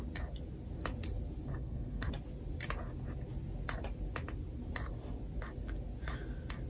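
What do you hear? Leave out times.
Pen writing on planner paper: faint, light, irregular ticks as the tip meets the page.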